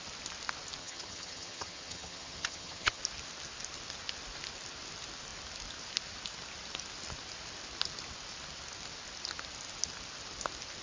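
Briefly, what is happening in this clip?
Light rain: scattered raindrops ticking at irregular intervals over a faint steady hiss.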